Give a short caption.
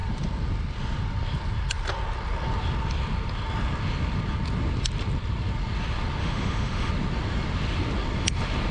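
Wind rushing over an action camera's microphone on a bicycle ridden at about 30 mph.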